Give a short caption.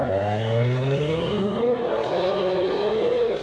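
BMW saloons accelerating hard away one after another.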